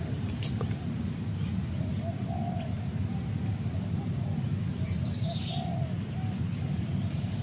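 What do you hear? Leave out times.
Forest birds calling.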